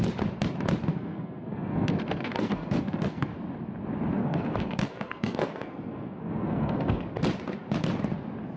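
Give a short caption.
Aerial fireworks display: shells bursting in rapid succession, the bangs overlapping in a dense, unbroken barrage.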